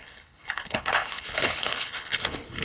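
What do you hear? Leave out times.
A sheet of origami paper being folded by hand, with irregular crisp rustles and crackles as it is pleated and the creases are pressed flat against the table.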